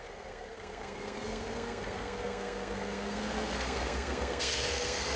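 Diesel locomotive running as it approaches, its engine drone and low rumble growing louder. A sudden loud hiss sets in about four and a half seconds in as it draws close.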